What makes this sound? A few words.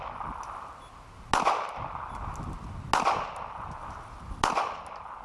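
gunshot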